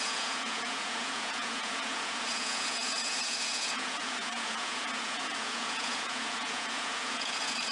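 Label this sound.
wood lathe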